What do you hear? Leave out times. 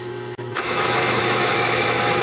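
Bridgeport milling machine running steadily with its spindle turning.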